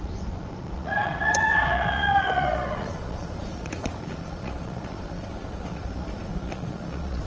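A rooster crowing once, a call of about two seconds that drops in pitch at the end.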